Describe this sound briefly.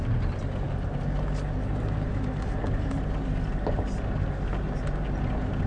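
Safari vehicle's engine running steadily, a low hum, with a few faint clicks over it.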